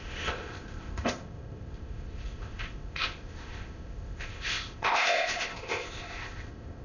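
Scattered knocks and clicks of objects being handled, with a louder scraping sound about five seconds in, over a steady low hum.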